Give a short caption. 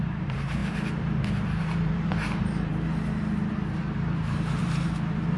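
Plastic squeegee rubbing and scraping in short strokes over a wet lacquer-coated wooden board, pressing a tissue-paper print into the clear coat.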